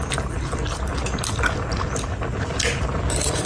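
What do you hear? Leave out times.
Metal spoon scooping soup from a ceramic bowl: scattered light clinks and small liquid sounds over a low steady hum.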